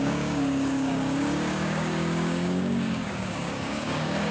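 Holden VH Commodore V8 held at high revs in a burnout, its note wavering up and down over the hiss of the spinning rear tyres, sagging briefly a little past three seconds in before picking up again.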